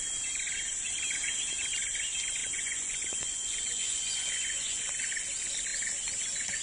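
Tropical forest-edge ambience: a steady high-pitched insect drone with a quick, repeated chirping running through it.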